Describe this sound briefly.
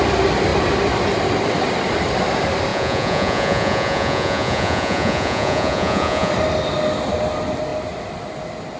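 Eight-car JR Central 311 series and 313 series electric train passing close by, with rail noise and a motor whine that climbs steadily in pitch as it gathers speed.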